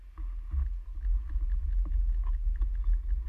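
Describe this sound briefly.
Wind noise and road rumble on a bicycle-mounted camera's microphone while riding, with a few sharp clicks.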